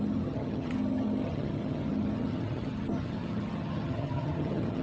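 A steady low machine hum, with a single sharp click about three seconds in.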